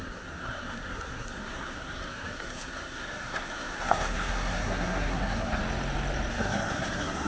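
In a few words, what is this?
car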